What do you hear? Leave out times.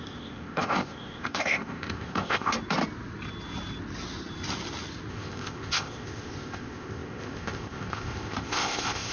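Metal camping cups and a flask being handled: sharp clinks and knocks.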